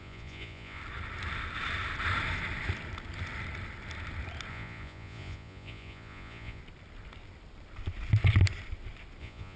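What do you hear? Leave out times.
Snowboard carving through deep powder snow.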